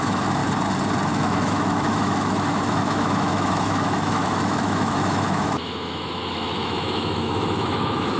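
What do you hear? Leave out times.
Steady drone of a New Holland combine harvester working in wheat, with a John Deere tractor running alongside. The noise grows gradually louder.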